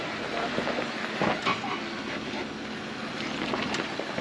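Jeep Wrangler on 35-inch tyres crawling over loose rock: stones crunching, cracking and knocking under the tyres at irregular moments over a steady rough noise.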